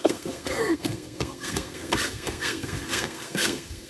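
Footsteps on a bamboo-slat walkway: irregular knocks and clatter of the loose slats underfoot.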